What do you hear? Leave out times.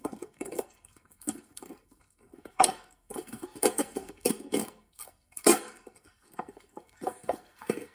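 Samoyed puppy chewing and licking a block of ice in a stainless steel dog bowl: irregular crunches and clicks, with the ice knocking against the metal bowl.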